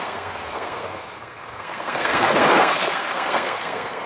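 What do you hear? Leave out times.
Small ocean waves breaking and washing up a sandy beach.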